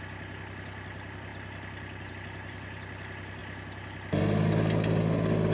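Engine of a compact hive-loading machine idling steadily. It is faint and distant at first, then suddenly much louder and closer about four seconds in.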